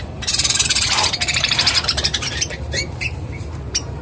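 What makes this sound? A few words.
budgerigar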